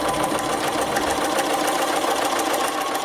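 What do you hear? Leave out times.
Bernina electric sewing machine stitching a straight seam close to the fold of a curtain panel: a steady motor whine with rapid needle strokes.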